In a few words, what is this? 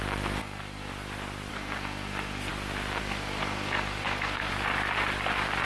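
footsteps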